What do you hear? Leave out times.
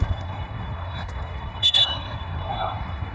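Soccer match sounds: players' voices calling across the pitch over a steady low rumble, with sharp knocks of the ball being kicked.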